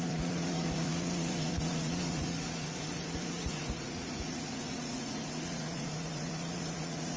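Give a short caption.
Sun Joe electric pressure washer running steadily: the pump motor's hum under the hiss of a 0-degree jet blasting caked mud off a concrete floor.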